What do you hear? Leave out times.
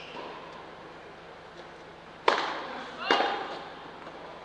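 Tennis ball struck by rackets in a short rally.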